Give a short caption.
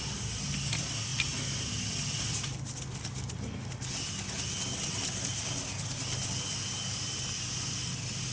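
A steady low engine hum, like an engine idling, under a constant hiss.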